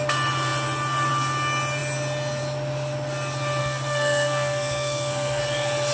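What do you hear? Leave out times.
Powermatic 54HH 6-inch jointer running quietly.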